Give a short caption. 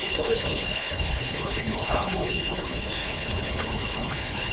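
Night insects, such as crickets, keeping up a steady high-pitched chirring drone.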